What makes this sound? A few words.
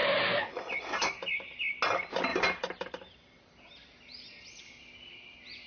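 tractor engine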